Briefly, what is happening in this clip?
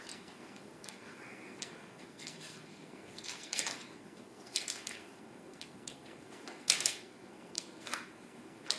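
Plastic spoons batted about by cats, clicking and scraping on a tile floor in scattered short taps.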